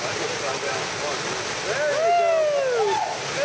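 Steady rush of a waterfall pouring into a rock pool, with voices calling out over it; one long call falls in pitch about one and a half seconds in.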